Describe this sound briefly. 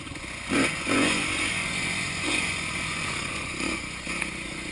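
Yamaha YZ250F four-stroke single-cylinder dirt bike engine running under changing throttle on a rough trail, with clattering knocks from the bike over bumps.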